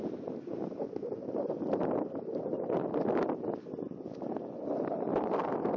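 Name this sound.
wind noise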